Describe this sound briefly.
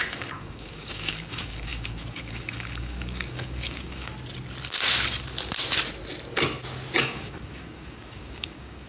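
Slime being squeezed and tipped out of thin plastic cups and tubs into a glass dish: sticky crackling, popping and plastic crinkling in several short clusters of sharp clicks, with quiet gaps between.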